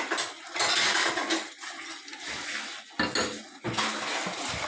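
Crockery clattering: a serving bowl and plates knocking together and being set down, with a sharp knock about three seconds in, then a steady hiss.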